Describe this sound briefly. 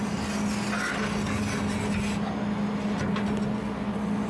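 A steady low hum in the workshop, with a few faint knocks.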